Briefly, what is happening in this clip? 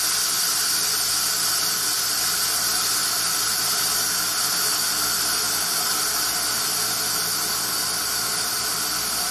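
Instant Pot electric pressure cooker venting steam through its release valve and a diverter fitted on it in a manual quick release of pressure after cooking.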